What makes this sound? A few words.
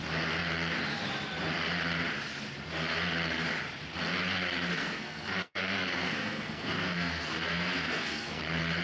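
motorcycle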